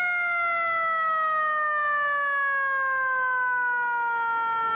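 FDNY fire apparatus's e-Q2B siren winding down: one long, loud wail whose pitch falls slowly and evenly.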